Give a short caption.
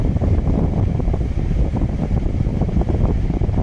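Aero-Clean 850 portable HEPA air filtration unit's 500 cfm fan running steadily, a constant rush of air from its outlet.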